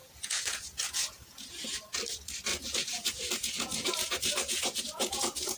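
Scissors snipping through a paper pattern sheet: a faint, irregular run of short snips, with the paper rustling as it is cut.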